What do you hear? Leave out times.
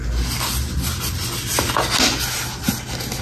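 Gloved hands handling and opening a folded paper booklet: faint paper rubbing and rustling with a few light clicks.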